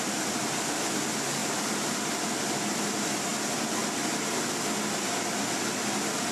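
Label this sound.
car wash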